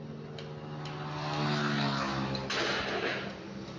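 A truck engine running, revved up about one and a half seconds in and then easing back.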